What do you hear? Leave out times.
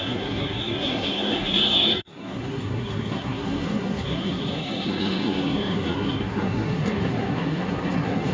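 Steady road traffic noise along a busy city street.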